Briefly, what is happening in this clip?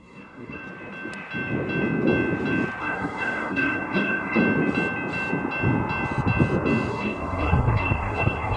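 Approaching freight train led by a BNSF SD70MAC diesel-electric locomotive, heard from far off.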